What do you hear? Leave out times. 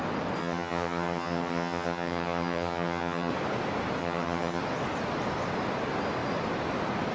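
Steady, even rush of a fast mountain river in the gorge below the suspension bridge, with a few faint high chirps.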